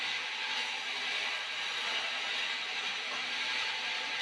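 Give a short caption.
Sawmill band saw ripping a squared timber that is fed through the vertical blade by hand: a loud, steady, high-pitched rushing noise of the blade cutting wood, without pauses.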